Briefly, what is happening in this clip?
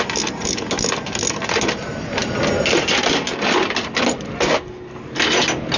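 Steel tie-down chains clinking and clanking against each other and the trailer's deck.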